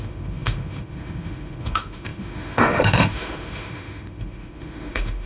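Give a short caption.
Irregular plastic clicks, knocks and rattles as a Briggs & Stratton push-to-prime carburetor is handled and taken apart by hand, its red rubber primer bulb being worked out of the plastic carb body. The clatter comes in bunches.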